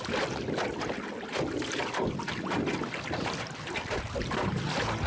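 Single-bladed paddle dipping and splashing in open water as a small boat is paddled along, the strokes coming roughly once or twice a second over a steady wash of water and wind.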